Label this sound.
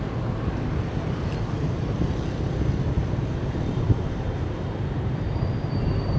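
road traffic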